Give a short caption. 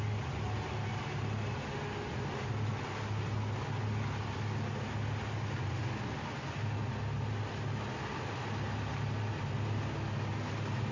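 Cruise boat's engine running with a steady, deep drone, over the rushing wash of the boat's wake.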